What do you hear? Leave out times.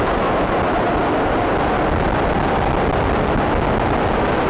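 Go-kart engine running hard at speed, heard from a camera on the kart itself: a loud, continuous engine note whose pitch rises and falls as the kart brakes into corners and accelerates out, mixed with wind rush on the microphone.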